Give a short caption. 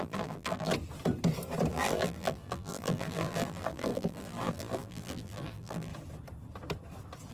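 Plastic air intake duct and rubber hose being handled and fitted back onto the engine.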